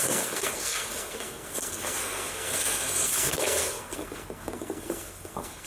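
Large cardboard shipping box being shifted, tipped up on end and laid back down on a table: cardboard scraping and knocking, with the loudest knock about three and a half seconds in.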